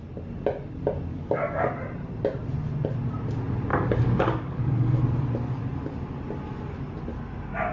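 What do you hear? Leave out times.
Wooden spatula knocking and scraping against an aluminium wok as butter is stirred, with a dozen or so sharp taps. A dog barks a few short times in the background.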